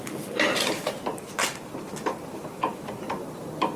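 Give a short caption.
Irregular clicks and knocks from the suspended, precessing gyro-wheel rig.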